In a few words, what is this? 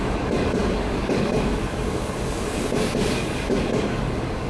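passenger train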